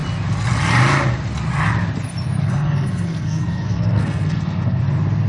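Engines of two Ultra4 rock-racing buggies running as the cars crawl over boulders, the engine pitch rising and falling with the throttle.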